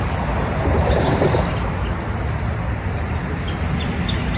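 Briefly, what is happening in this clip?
Night ambience.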